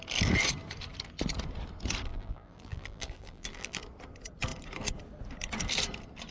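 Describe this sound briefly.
Metal zip-line pulley and clip hardware rattling and clicking along a cable.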